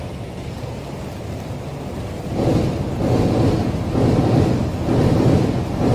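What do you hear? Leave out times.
Wind buffeting the microphone over outdoor city traffic noise, a steady rushing haze with heavy low rumble, broken by several abrupt cuts.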